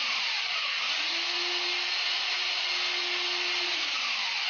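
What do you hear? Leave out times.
Corded power drill running steadily as it bores into a ceramic-tiled wall, its motor note dipping now and then under load.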